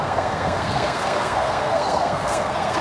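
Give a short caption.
A dense chorus of many small animal calls, short falling notes overlapping in a steady mass.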